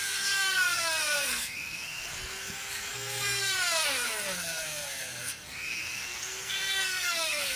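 Dremel rotary tool with a cut-off wheel cutting through a wooden pencil. Its high motor whine drops in pitch each time the wheel bites into the wood and climbs back as the load eases, about three times over, and it fades near the end.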